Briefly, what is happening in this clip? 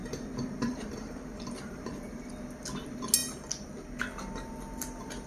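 Fingers mixing biryani rice and gravy on a ceramic plate, with scattered sharp clicks against the plate, a few of them loud.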